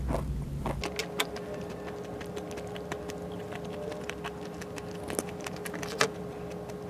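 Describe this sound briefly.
Close eating sounds: biting and chewing crisp waffle-pressed rice cake (garaetteok) and crunchy granola in yogurt, with a wooden fork and spoon clicking against a glass dessert dish and ceramic plate.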